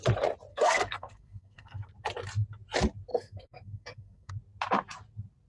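Irregular short clicks, scrapes and rustles, like handling noise from people moving things about a room, a few to a second with gaps between.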